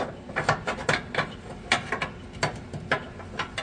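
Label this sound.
metal parts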